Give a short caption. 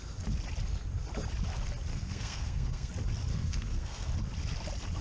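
Wind buffeting the microphone, with water splashing and washing along the hull of a Hobie Outback kayak as it moves through choppy water.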